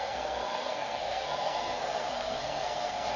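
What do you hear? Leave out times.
Handheld hair dryer running steadily, blowing over freshly glued decoupage paper to dry it.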